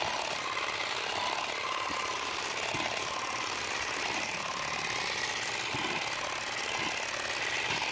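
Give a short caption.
Earthwise cordless grass shear running: its small battery motor buzzes steadily as the reciprocating blade clips grass.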